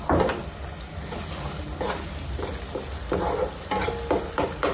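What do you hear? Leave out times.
Wooden spatula stirring spiced masala paste in hot oil in a kadai, scraping and knocking against the pan in irregular strokes over a steady low sizzle: the curry's masala being fried in oil.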